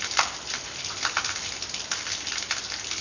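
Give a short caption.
Heavy rain falling: a steady hiss with many sharp splashes of drops.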